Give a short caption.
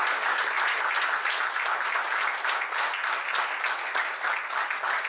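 Audience applauding steadily, many hands clapping together.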